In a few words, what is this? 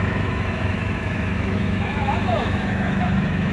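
truck engine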